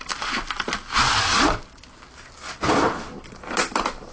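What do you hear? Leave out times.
Plastic wrapping being cut and torn off an aluminium card briefcase with a small blade, crinkling and tearing in irregular bursts, with scattered sharp clicks and knocks from the metal case being handled.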